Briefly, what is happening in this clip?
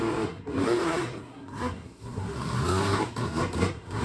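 Monster truck engine revving hard in repeated surges, the pitch climbing and falling with each stab of the throttle as the truck drives and wheelies.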